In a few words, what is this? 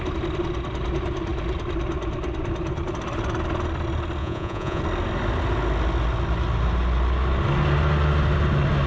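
moped engine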